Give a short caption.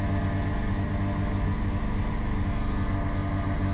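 1985 Mazda RX-7's fuel-injected 13B rotary engine running just after a cold start, still struggling after having been flooded.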